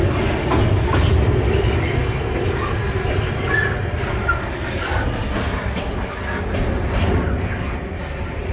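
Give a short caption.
Freight train wagons rolling past at low speed, their wheels knocking irregularly over the rail joints.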